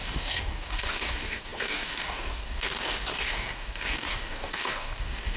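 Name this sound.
trowel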